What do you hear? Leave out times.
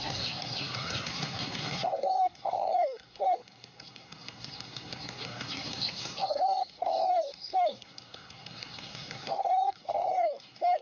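Spotted doves cooing.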